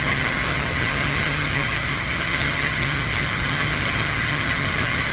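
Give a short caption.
Sport ATV engine running under way on a dirt trail, with wind rushing over the microphone.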